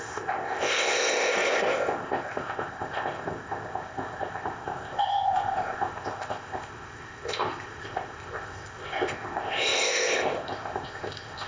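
A man smoking a cigarette, breathing smoke in and out: two long, breathy breaths of about a second and a half each, one near the start and one about nine and a half seconds in. Faint crackles and small clicks come between them.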